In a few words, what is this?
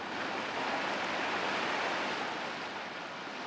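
waves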